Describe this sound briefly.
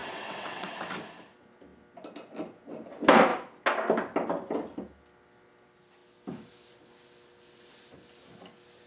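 Knife blade scraping across a wooden glue block, cleaning its crusted surface for regluing.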